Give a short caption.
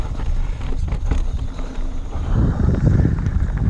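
Mountain bike ridden fast down a dirt and gravel trail: tyres rolling over stones and roots, with the bike clattering at every bump. Wind buffets the microphone throughout.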